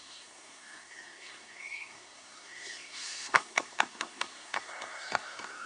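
Birds chirping faintly, then a quick run of about seven sharp taps and knocks on a wooden pastry board over two seconds as dough and a metal crimping tool are handled on it.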